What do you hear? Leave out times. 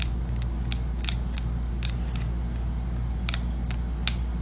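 A cat biting and chewing on a wooden drum stick: irregular sharp clicks of teeth on wood, over a steady low hum.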